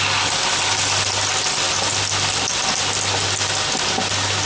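Zucchini fritters frying in hot oil in a pot: a steady sizzle with many small crackles and pops scattered through it.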